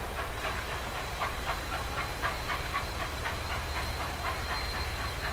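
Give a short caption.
SNCF 141R 2-8-2 steam locomotive working a train.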